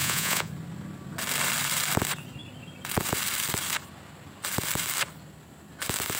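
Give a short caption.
Stick-welding arc from a 2.0 mm 6013 electrode at 55 amps DCEP crackling and sputtering on thin steel tube.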